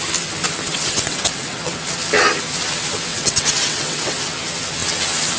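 Dry leaves, twigs and bamboo crackling and rustling as people push through dense dry undergrowth, with scattered sharp snaps. A short pitched sound comes about two and a half seconds in.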